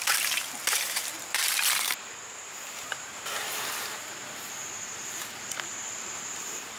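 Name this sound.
charcoal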